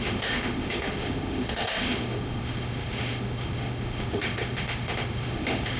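A loose prefinished parquet floorboard being handled and shifted on a wooden floor: a few light, sharp knocks and clicks as it is set down and moved, the loudest about one and a half seconds in, with small scrapes of a pencil marking cut lines.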